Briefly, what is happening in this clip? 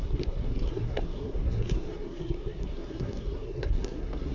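Wind buffeting the microphone of a bicycle-mounted camera, with road rumble and a steady hum throughout, and a few light knocks.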